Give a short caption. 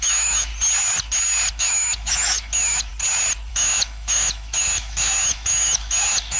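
Swiftlet colony roosting call (suara inap walet), the lure sound played to draw swiftlets into a nest house: dense high twittering of many swiftlets.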